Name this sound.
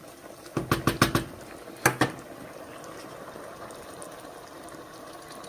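boiling soup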